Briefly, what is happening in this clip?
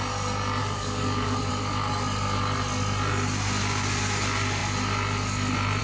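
150 W CO2 laser cutting machine running with a steady low electrical hum and an even hiss above it.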